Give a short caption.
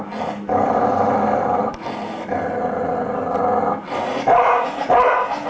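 A dog vocalizing: a run of short barking calls.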